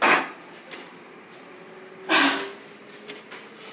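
A woman gasping twice, two short sharp breaths, one just after the start and one about two seconds later.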